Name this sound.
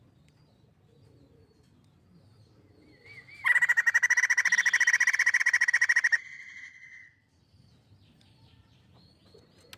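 laughingthrush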